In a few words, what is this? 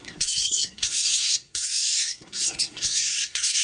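mink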